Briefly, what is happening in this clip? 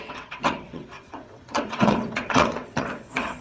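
Corrugated metal storm shutter panel being handled and fitted into place: an irregular run of knocks, clatters and short scrapes.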